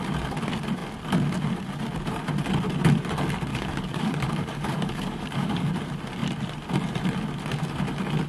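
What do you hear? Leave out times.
Steady rain falling, many small drops ticking over an even hiss, with a low steady rumble underneath.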